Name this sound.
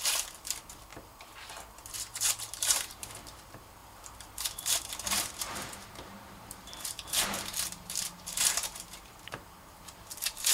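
foil wrapper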